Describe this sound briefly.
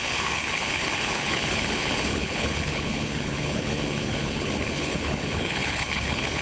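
Radio-controlled helicopter in flight, heard from a camera mounted on the helicopter itself: its drivetrain and rotor make a steady mechanical whine, shifting slightly as it manoeuvres.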